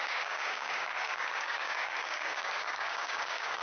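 Crowd applauding steadily: many hands clapping at once, with a few voices underneath.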